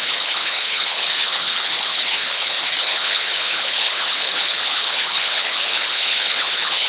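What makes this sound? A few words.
stream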